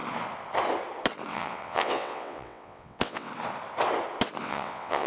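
Star 9 mm Luger semi-automatic pistol firing four single shots, at uneven intervals of about one to two seconds, each sharp crack followed by a long rolling echo. The rounds are Sellier & Bellot 115-grain, a load the shooter finds too weak to cycle this pistol reliably.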